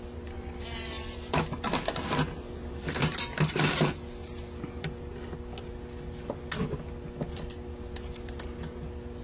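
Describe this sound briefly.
Metal hand tools and small parts of a Rochester Quadrajet carburetor clicking, scraping and rattling as the float bowl is worked on during teardown. The clicks are irregular, with a few longer rattling scrapes, over a steady low hum.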